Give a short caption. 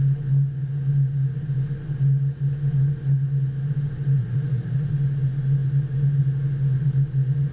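Steady, loud low hum of a Boeing 777-200's flight deck on final approach, heard inside the cockpit, with a faint high whine above it.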